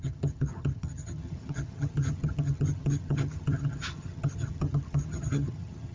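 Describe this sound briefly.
Kaweco Special mechanical pencil writing Japanese characters on paper: many short lead strokes in quick succession.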